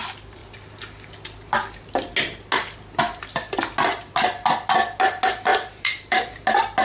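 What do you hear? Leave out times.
Metal spoon scraping and knocking against a stainless steel bowl as shredded beef is scraped out into a pot.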